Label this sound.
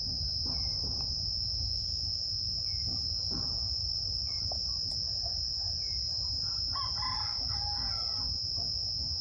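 rooster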